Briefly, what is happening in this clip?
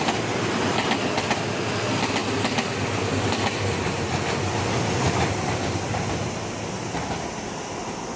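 Meitetsu 300-series electric commuter train passing close by, its wheels clacking over the rail joints.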